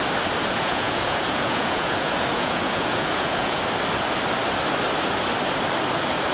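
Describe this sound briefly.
Steady rushing of a waterfall, white water pouring down over rocks.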